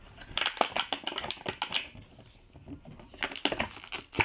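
Rapid clicking and crackling of a plastic packaging tray being handled, in two runs with a pause of about a second in the middle.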